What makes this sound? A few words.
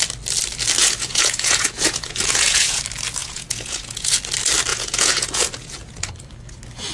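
pack wrapper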